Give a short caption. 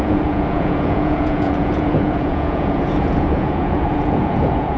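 Steady running noise heard from inside a commuter train car riding at even speed, with a constant low hum.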